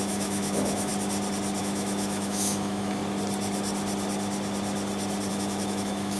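Pencil lead scratching on paper while lines are drawn, over a steady hum.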